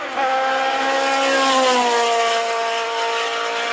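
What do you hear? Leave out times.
Simca Rallye II race car engine running hard under acceleration.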